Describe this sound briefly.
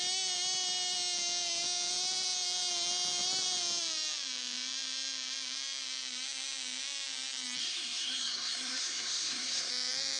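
COX Tee Dee .010 two-stroke glow model engine running flat out with a high-pitched buzz.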